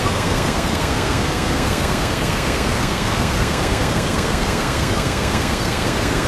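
Steady, even rushing noise of water in a cave passage as the tidal sump fills, with a few faint short plinks.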